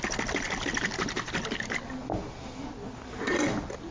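Salad dressing being mixed by hand in a glass jar: a fast, even clatter that stops about two seconds in. A few separate knocks and clinks of the jar follow, the loudest a little after three and a half seconds.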